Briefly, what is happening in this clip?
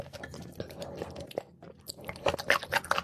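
Close-miked chewing of raw liver dipped in oil, a rapid run of wet mouth clicks in stretches broken by short pauses.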